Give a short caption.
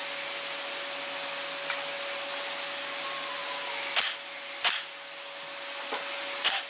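Pneumatic nail gun firing about ten single sharp shots at irregular intervals as wooden frame pieces are nailed together.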